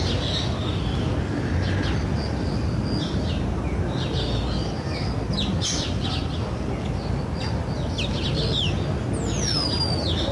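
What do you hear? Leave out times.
Green-winged saltator (trinca-ferro) chirping in short notes, with a few quick descending whistles.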